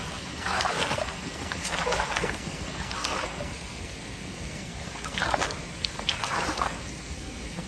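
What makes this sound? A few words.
water splashing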